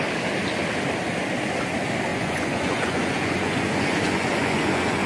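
Steady rush of sea surf on the shore, even and unbroken, with a few faint clicks over it.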